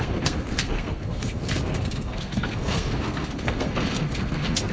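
Wind buffeting the microphone in a heavy, continuous low rumble, with a scattering of short sharp clicks and taps over it.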